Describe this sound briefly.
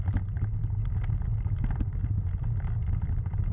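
Tyres rolling over a cobblestone road, shaking the mounted camera.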